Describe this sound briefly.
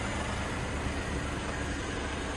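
Mercedes-Benz Actros 2546L truck's straight-six diesel engine idling steadily.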